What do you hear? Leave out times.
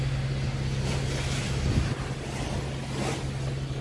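A sailboat's inboard engine drones steadily as the boat motors through rough swell.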